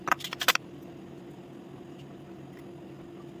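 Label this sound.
fork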